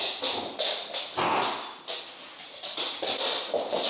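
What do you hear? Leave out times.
Dogs' nails clicking and tapping on a hard floor as the dogs move about.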